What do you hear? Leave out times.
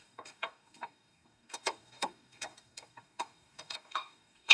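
Irregular sharp metallic clicks and clacks of new brake pads being fitted into the caliper bracket and its clips.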